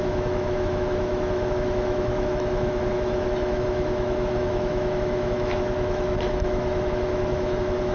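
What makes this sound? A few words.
hum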